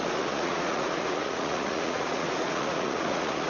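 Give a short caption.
Steady rushing noise of wind and sea on the open top deck of a car ferry under way, even and unbroken throughout.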